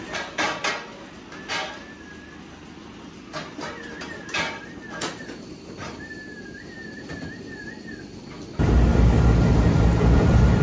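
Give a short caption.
First scattered clicks and short warbling high tones.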